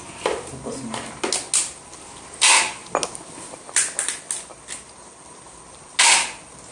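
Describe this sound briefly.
Crab shells and claws being snapped and cracked apart by hand while the crabs are cleaned: a run of small clicks and cracks.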